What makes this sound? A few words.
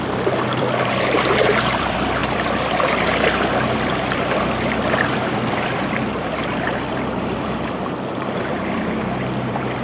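water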